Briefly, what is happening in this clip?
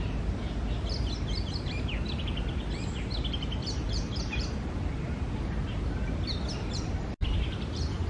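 Male Oriental magpie-robin singing: phrases of quick, varied high whistled notes, repeated again and again with short pauses between them. Under it runs a steady low background rumble.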